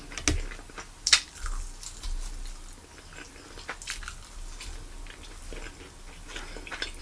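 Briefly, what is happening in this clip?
Close-miked biting and chewing of sauced bone-in chicken wings, wet chewing broken by many small crunches and clicks.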